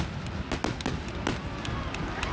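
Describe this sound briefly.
Aerial fireworks going off: a dense run of rapid crackles over a low rumble.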